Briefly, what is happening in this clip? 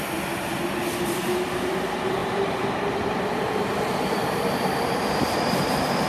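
Tokyu 5080-series electric train pulling out of an underground station.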